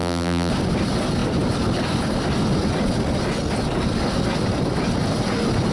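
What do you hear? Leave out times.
Steam locomotive S.P.L.CO. #28 and its tender rolling along the track, heard close to the wheels: a steady rumble and clatter of wheels on rail.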